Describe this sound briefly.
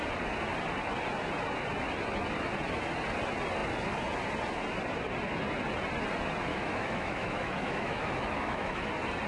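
Hurricane eyewall wind blowing at a steady, loud level, with gusts close to 130 mph, heard from inside a building through an open doorway.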